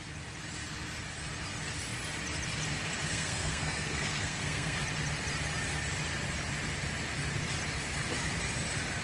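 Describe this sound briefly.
Long freight train of covered box wagons rolling past, a steady rumble of wheels on the rails.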